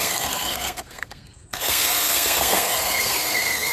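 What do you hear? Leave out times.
Cordless 21 V mini chainsaw running and cutting into a small tree trunk.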